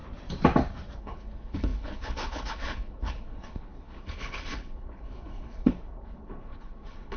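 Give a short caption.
A hand tool scraping and rubbing along a wooden frame in irregular strokes, as the wood is shaped and smoothed by hand.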